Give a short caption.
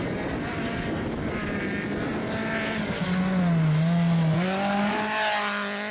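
Rally car at speed on a gravel stage, its engine note rising and falling as the driver works the throttle, with a hiss of tyres and flung gravel.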